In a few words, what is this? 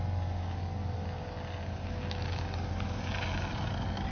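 vehicle engine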